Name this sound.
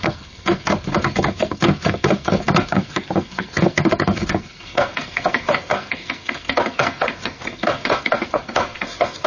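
chopping and frying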